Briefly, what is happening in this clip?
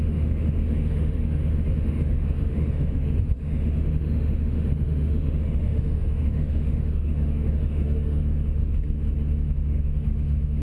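Volkswagen Gol engine heard from inside the cabin, pulling up through the gears.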